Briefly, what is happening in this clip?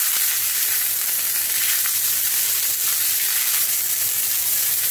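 Zucchini slices sizzling in olive oil in a very hot cast-iron skillet, charring.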